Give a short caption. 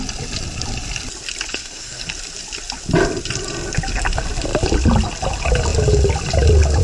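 Underwater ambience through a camera housing: a steady hiss with a low water rumble and faint crackling.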